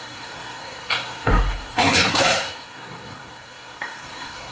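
Kitchenware knocking against a large metal cooking pot as diced bell pepper is tipped and scraped from a plate into it: a click, a dull thump, then a loud clattering rattle about two seconds in, and a light tap near the end.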